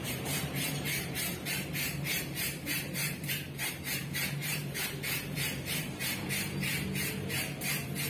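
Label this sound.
scraping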